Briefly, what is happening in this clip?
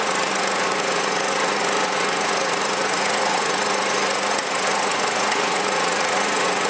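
Small engine in standard trim, without HHO, running steadily at a set speed while driving a generator under a constant electrical load of about 350 watts.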